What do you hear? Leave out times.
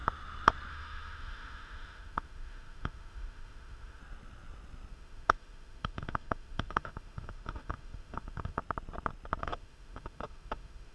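Irregular sharp clicks and taps, some close together in quick runs, over a low steady outdoor rumble.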